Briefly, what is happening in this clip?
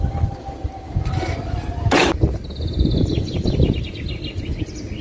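Level-crossing barrier drive humming steadily as the booms rise.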